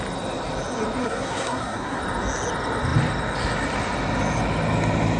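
Vehicle on the road approaching: its engine hum grows steadily louder through the second half, over a steady high tone. There is a brief low thump at the start and another about three seconds in.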